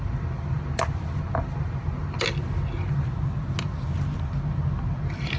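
A handful of sharp clicks and taps of plastic makeup cases and applicators being handled on a tabletop, the loudest about halfway through, over a steady low hum, with a soft rustle near the end.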